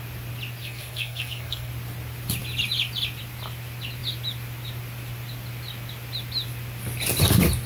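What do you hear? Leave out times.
Young chicks peeping softly in a brooder, with several short bursts of wing flapping and scuffling in wood shavings as they spar.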